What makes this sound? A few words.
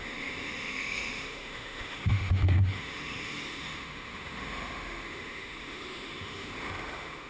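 go-kart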